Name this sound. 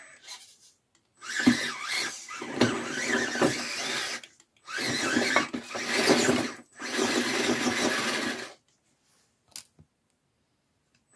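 RC car motor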